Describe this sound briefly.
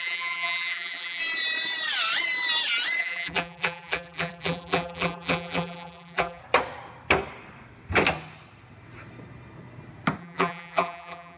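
A cut-off wheel tool whining at high speed as it cuts through the steel quarter panel, its pitch dipping and recovering as the cut loads it. Before it there are a few sharp clicks.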